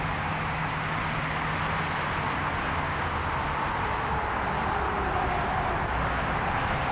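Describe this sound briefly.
Steady tyre and engine noise of freeway traffic streaming past.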